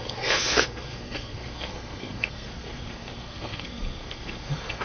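A person chewing a mouthful of cheese-topped dak galbi close to the microphone: a short hissing burst about half a second in as the bite goes in, then soft, irregular chewing clicks.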